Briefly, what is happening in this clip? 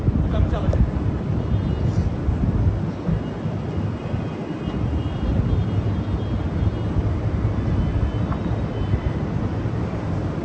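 Low running of a Toyota Fielder's 16-valve DOHC four-cylinder engine as the car is driven slowly, under a steady rumble of wind on the microphone.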